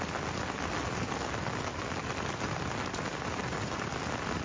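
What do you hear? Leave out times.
Steady rain falling, a dense even patter.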